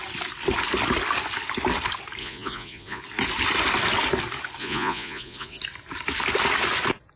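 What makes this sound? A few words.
water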